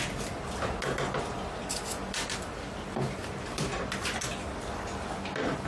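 Irregular light clicks and knocks of plastic and metal as an HP dv8000 laptop is taken apart with a screwdriver, about a dozen sharp taps spread unevenly, over a low steady hum.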